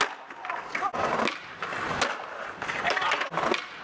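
Skateboard wheels rolling on stone paving, broken by a series of sharp clacks as the board strikes and pops off the ground.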